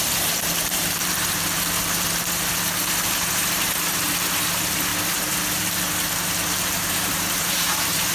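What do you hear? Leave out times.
Masala-coated anchovies (netholi) frying in hot oil in a pan: a steady sizzle.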